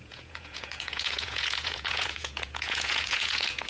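Plastic bag and tissue-paper wrapping crinkling as a set of rune tiles is handled, starting about a second in after a short quiet moment. A faint steady low hum runs underneath.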